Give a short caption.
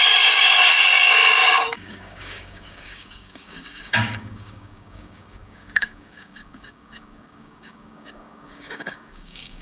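Band saw running steadily as it cuts a flat piece of wood along a drawn outline.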